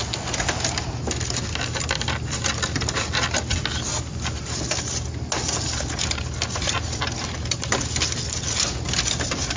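Irregular clicks, taps and light scraping of wire bundles and their plastic connector heads being pushed and pulled through a hole in a laser printer's sheet-metal chassis, with one sharper knock about halfway through.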